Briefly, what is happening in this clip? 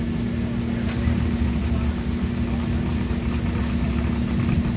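Car engine idling with a steady hum.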